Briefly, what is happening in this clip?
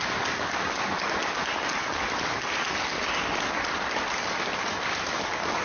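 Audience applauding, starting suddenly, holding steady.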